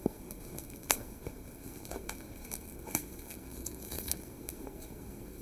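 Clear plastic shrink-wrap being picked at and peeled off a DVD case: faint crinkling with a few scattered sharp crackles, the loudest about half a second in.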